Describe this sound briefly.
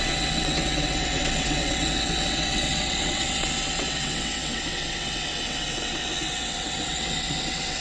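A few short taps and clicks.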